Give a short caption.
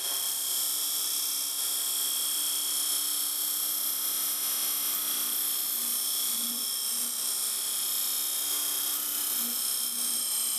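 Homemade beading tool, a high-speed-steel bar with ground slots, cutting beads into a spinning wooden box on a running lathe: a loud, steady scrape over the lathe's hum.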